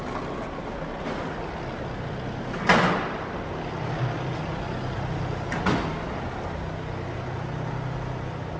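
City street traffic, a steady low rumble and hum of vehicles. A short, sharp noise stands out about two and a half seconds in, the loudest moment, and a smaller one follows about three seconds later.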